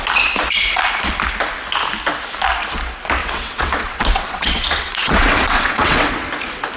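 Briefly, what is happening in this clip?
Table tennis rally: a plastic ball clicking off rubber-covered bats and the tabletop again and again, against a chopper's defensive returns.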